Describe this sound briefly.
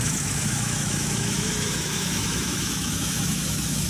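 Engines of vintage farm tractors running at low revs as they drive slowly past one after another. The engine pitch steps slightly a few times as each tractor comes by.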